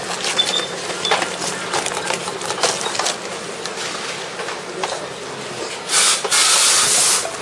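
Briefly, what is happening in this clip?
Tablet assembly line at work.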